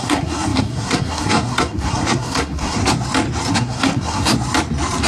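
HP Ink Tank 319 inkjet printer printing a colour test page: a rapid, even ticking as the print carriage shuttles across, with the page feeding out.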